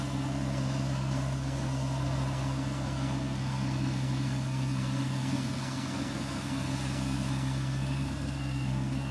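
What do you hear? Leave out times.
Yanmar AJ323 combine harvester running steadily under load as it cuts and threshes rice, with a constant low engine drone.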